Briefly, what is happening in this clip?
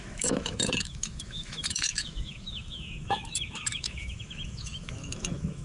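Small metal clasps and belt buckles clinking against each other as they are handled, a scattered series of short sharp clicks and jingles.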